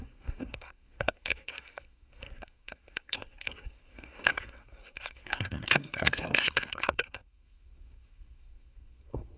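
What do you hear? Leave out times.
Crab's claws and legs clicking and scraping on a GoPro's underwater housing, heard from inside the housing.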